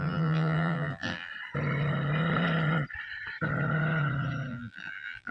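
Dog growling in three long, steady growls of about a second and a half each with short breaks, and a fourth starting near the end. It is a warning growl at its own reflection in a mirror.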